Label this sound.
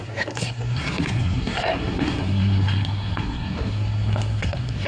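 tool handling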